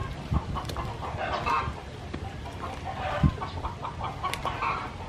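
Chickens clucking, with a couple of dull knocks.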